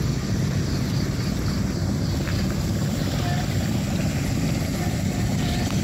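A small motor, likely a motor scooter, running steadily: an even low rumble that does not change in pitch. A few faint short chirps sit above it.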